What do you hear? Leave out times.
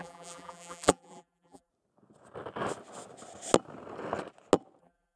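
Rustling and handling noise on a phone's microphone, with four sharp cracks scattered through it.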